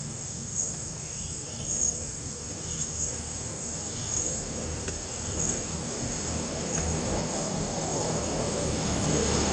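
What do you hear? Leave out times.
Insects buzzing steadily at a high pitch.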